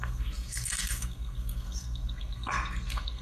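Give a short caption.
Light splashing and dripping of lake water around a small boat.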